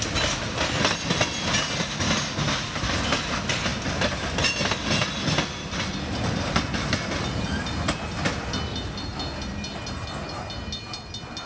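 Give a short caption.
Freight train of covered hopper cars rolling past close by, with a steady rumble and repeated clacks of the wheels over the rail joints.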